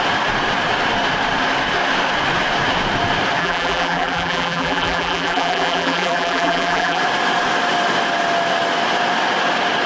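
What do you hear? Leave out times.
Diesel multiple-unit passenger trains running at a station platform. There is a steady engine and rail noise with faint whining tones as the units move along the platform.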